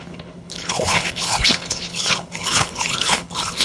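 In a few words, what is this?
ice chewing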